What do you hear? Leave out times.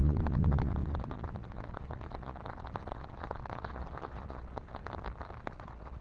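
Rain pattering steadily on an umbrella overhead, a dense stream of small drop hits.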